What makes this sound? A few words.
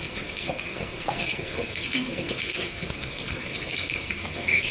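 simmering pot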